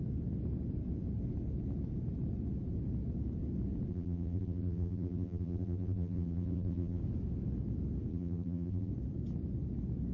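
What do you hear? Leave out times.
Jet airliner cabin noise during takeoff: the engines at takeoff power and the runway roll make a loud, steady deep rumble that carries on unchanged through liftoff and the climb.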